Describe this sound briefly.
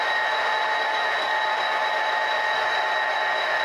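HO scale model train with two SD70ACU locomotives running by: a steady whir with a few high, thin whining tones over it and almost no bass.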